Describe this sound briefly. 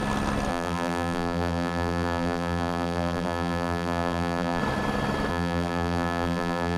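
Steady engine drone with several steady whining tones.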